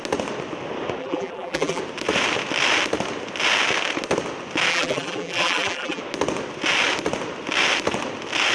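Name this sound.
fireworks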